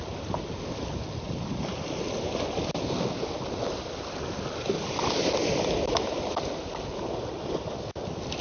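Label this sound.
ocean waves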